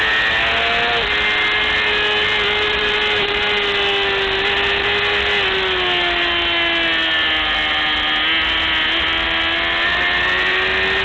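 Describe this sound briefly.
600 cc racing motorcycle engine running hard at high revs. Its pitch sweeps up and down with throttle and gear changes.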